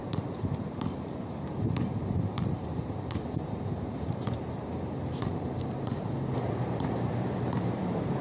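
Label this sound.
basketball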